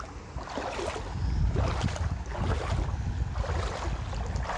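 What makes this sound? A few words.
footsteps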